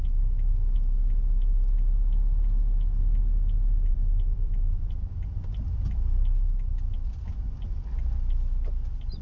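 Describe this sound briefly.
Peugeot 406 car driving on the road.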